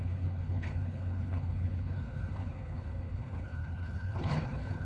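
Caterpillar hydraulic excavator's diesel engine running steadily while it digs, with a high whine that sinks and rises in pitch. Two sharp clanks come through, one about a second in and a louder one near the end.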